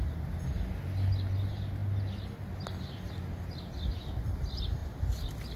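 Small birds chirping in short, quick notes throughout, over a low background rumble with a steady hum in the first half. A single sharp click comes about two and a half seconds in.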